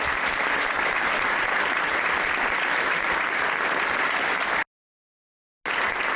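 Audience applauding in a large hall, many hands clapping at once. About four and a half seconds in, the sound drops out completely for about a second, then the applause carries on.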